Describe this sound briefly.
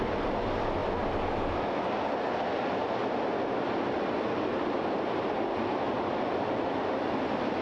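RS-25 liquid-hydrogen rocket engine firing on a test stand.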